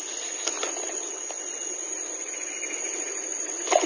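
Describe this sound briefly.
Steady high-pitched insect chorus shrilling in the creekside forest.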